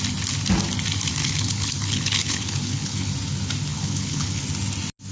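Sliced bitter gourd, broccoli and cauliflower sizzling in oil in a frying pan, crackling over the first couple of seconds, with a wooden spatula knocking the pan once about a second in. The sound cuts out for an instant near the end.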